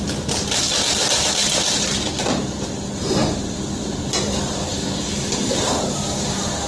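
A metal spatula stirring and scraping paneer, onions and ground pepper in an iron kadai, with a quick run of clattering strokes about a half to one and a half seconds in and a single knock later. Food frying and sizzling in the pan underneath.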